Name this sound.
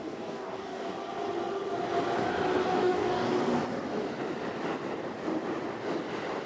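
electric train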